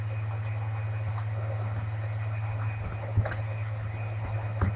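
A few scattered clicks of a computer keyboard and mouse over a steady low hum.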